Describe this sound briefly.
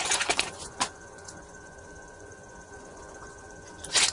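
Small plastic packets from a Mini Verse capsule being torn open and crinkled by hand, in two long spells of rustling, with scattered light clicks and taps of the tiny pieces being handled in between.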